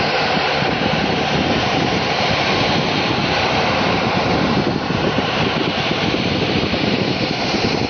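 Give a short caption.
Fokker 50's twin turboprop engines, Pratt & Whitney Canada PW100-series, running steadily while the aircraft taxis and turns to line up on the runway for takeoff. A thin, steady high whine sits over the propeller and engine noise.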